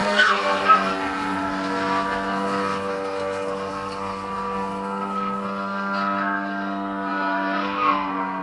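Large-scale radio-controlled Extra 260 model plane's ZDZ 180 twin-cylinder two-stroke petrol engine running in flight, holding one steady pitch. It swells briefly louder about half a second in and again near the end.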